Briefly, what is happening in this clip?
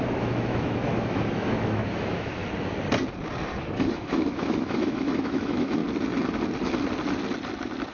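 Onboard sound of a Durafly Tundra V2 RC plane landing on an asphalt road: wind rush over the microphone and a low hum.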